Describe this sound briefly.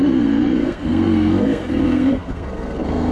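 A KTM 300 EXC two-stroke single-cylinder enduro engine being ridden on a trail, its note rising and falling as the throttle is opened and closed, with frequent short dips where the throttle is shut.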